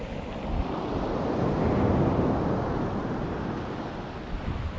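Sea surf breaking and washing up a sandy shore, swelling to its loudest about one and a half to two and a half seconds in and then ebbing away. Wind buffets the microphone underneath.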